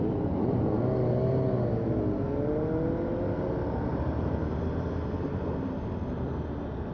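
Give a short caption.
Several motorcycle engines.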